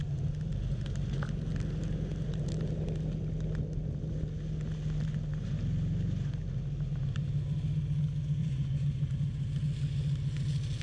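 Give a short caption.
Rewaco trike's engine running steadily on the move, with wind and road noise and a crackle of raindrops hitting the handlebar-mounted camera.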